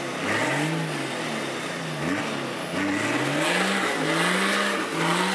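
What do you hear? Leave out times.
Toyota Land Cruiser 70's engine revving up and down over and over.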